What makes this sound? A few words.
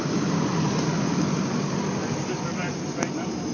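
SUV engine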